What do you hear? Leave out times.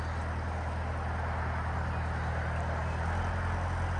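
Narrowboat diesel engine running at cruising speed, a steady low throb that grows louder as the boat draws near and passes.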